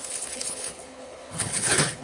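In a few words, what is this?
arc welder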